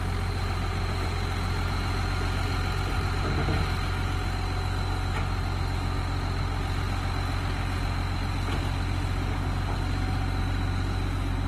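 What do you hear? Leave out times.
Heavy diesel engine of a construction machine running steadily.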